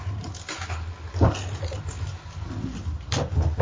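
A steady low engine-like hum, with a few knocks: one about one and a half seconds in and two close together near the end.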